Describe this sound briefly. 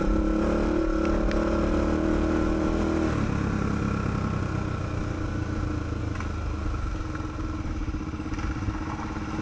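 A 2005 Honda 400EX quad's single-cylinder four-stroke engine running under throttle on a trail ride, its pitch and loudness rising and falling as the throttle opens and eases off.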